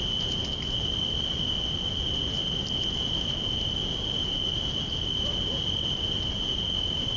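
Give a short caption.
Night chorus of crickets: a steady, unbroken high trill, with a low hiss underneath.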